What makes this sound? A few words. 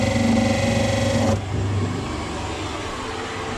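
bench sander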